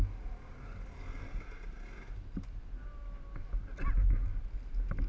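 KTM 300 two-stroke dirt bike engine with a Slavens Racing "Kangaroo" build, lugging at low revs with a steady low rumble. It gets louder about four seconds in, with scattered knocks on top.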